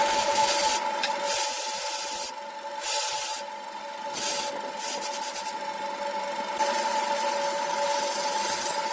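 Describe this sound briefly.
A large wood lathe spins a wooden blank while a hand-held turning chisel cuts into it. The cutting edge makes a steady rasping scrape against the wood over a constant hum, and the scrape dips briefly several times as the tool eases off.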